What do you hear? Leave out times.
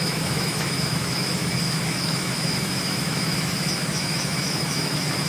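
Night insects calling.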